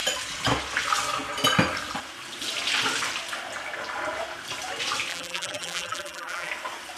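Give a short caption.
Kitchen tap running into a stainless steel sink while glasses are washed by hand, with glass clinking and knocking.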